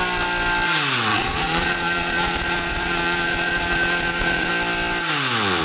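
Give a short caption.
Kawasaki TF22 22cc two-stroke brush cutter engine running.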